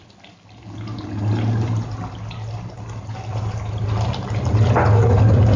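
Thick meat curry sizzling and bubbling in a pot on the stove, over a low steady hum. It starts about a second in and grows louder about five seconds in.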